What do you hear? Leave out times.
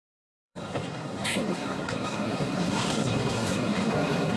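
Tram running on the rails, heard from on board.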